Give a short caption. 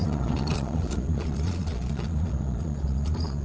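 Metal hand tools and sockets clinking and rattling in quick, irregular clicks, as sockets are handled and dug out of a small tool bag, over a steady low rumble.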